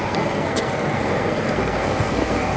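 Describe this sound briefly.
Shallow river water flowing and rippling over a rocky bed: a steady wash of water noise.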